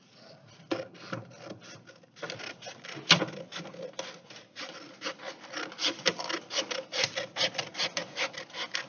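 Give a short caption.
A sheet of paper being handled, with rustling and many quick, crisp crackles.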